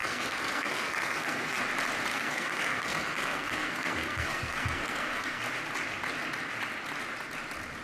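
Audience applause: many people clapping steadily, tapering off near the end.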